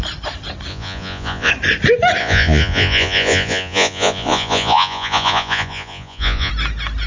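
Close-up eating noises of two people eating rice and egg curry by hand: rapid chewing, lip-smacking and wet mouth clicks, with a few short vocal sounds in the middle.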